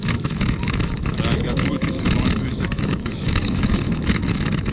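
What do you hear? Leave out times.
Wind noise on the microphone of a handlebar camera while riding along a paved path, with steady road noise and many small rattles and knocks from the ride.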